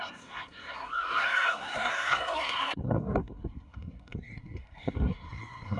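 High-pitched women's voices shouting and calling during play, loudest in the middle and cut off abruptly. Then come low thumps on the microphone, and a long, faint whistle blast near the end: the referee's final whistle.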